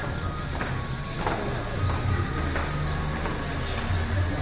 保安宮, 壯圍鄉過嶺村 - walking in the temple
In the temple, Traffic Sound, Birdsong sound, Small village
Sony PCM D50+ Soundman OKM II